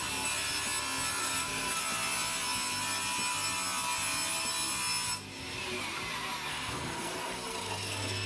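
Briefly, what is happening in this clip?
Table saw running with a high whine while ripping long wooden boards.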